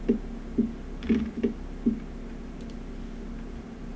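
Computer mouse clicking, about six separate clicks over the first two seconds.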